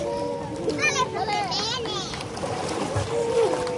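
Young children shrieking and chattering while playing in shallow water, with high-pitched squeals at the start, about a second in and again around two seconds, over light splashing.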